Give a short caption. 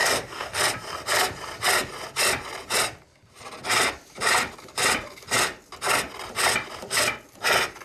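Steel turning tool cutting wood on a foot-treadle pole lathe: a fast, regular rasping stroke as the tool bites on each downward treadle stroke.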